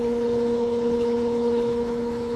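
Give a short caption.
Steady machine hum from a solar tubewell pump set.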